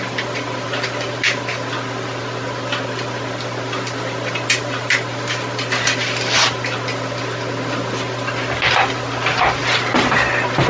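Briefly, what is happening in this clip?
Scattered faint clicks and taps over a steady low hum.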